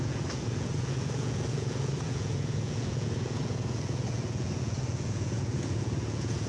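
Steady low rumble of an idling engine.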